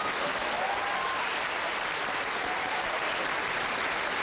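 Large theatre audience clapping and laughing: dense, steady applause, with a few laughing or whooping voices over it in the first second or two.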